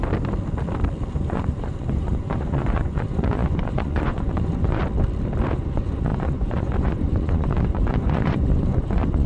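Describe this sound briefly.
Wind rushing over the microphone of a rear-facing bike camera with tyre and road noise, on a road bike riding at about 32 to 35 km/h, with frequent short knocks and rattles throughout.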